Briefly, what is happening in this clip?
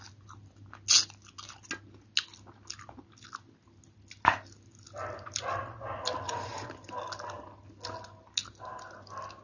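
Hand kneading and mixing rice into meat curry on a steel plate.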